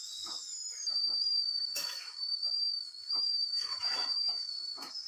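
Steel spatula stirring thick curry in a steel pot, scraping and clinking against the metal at uneven strokes, loudest about one and a half and three and a half seconds in. A steady high-pitched whistle-like tone runs behind it.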